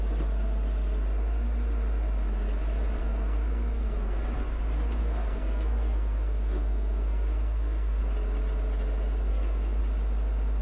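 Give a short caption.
Tractor engine running steadily, heard from inside the cab, its tone wavering slightly as the load changes.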